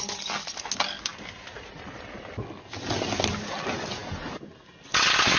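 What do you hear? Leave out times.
A car tyre rolling over and crushing a series of objects, each giving a stretch of cracking and crunching: squishy spider toys filled with water beads first.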